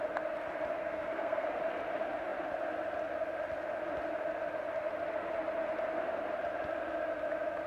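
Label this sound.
crowd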